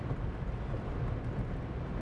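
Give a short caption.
Steady engine and tyre noise heard from inside the cabin of a Daihatsu Copen driving at a constant pace through a road tunnel, a deep even rumble that holds level throughout.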